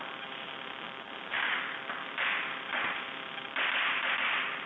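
Chalk drawing on a chalkboard: about seven short, sharp chalk strokes and taps, starting about one and a half seconds in and coming closer together near the end.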